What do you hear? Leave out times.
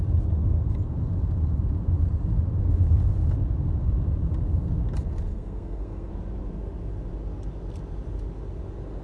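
Low, steady rumble inside a moving car's cabin.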